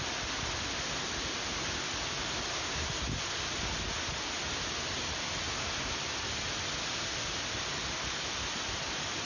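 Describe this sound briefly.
Shine Falls waterfall, water falling in a steady, even rush.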